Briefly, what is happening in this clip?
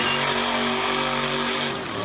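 Monster truck engine revving hard, its pitch climbing and falling again and again.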